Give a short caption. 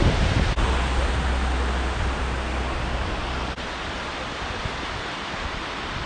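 Steady rushing roar of Multnomah Falls.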